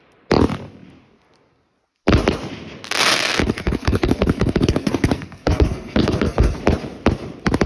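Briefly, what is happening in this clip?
Aerial fireworks going off.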